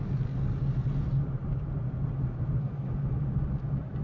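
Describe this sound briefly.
Steady low rumble of a car's engine and tyres heard from inside the cabin while driving.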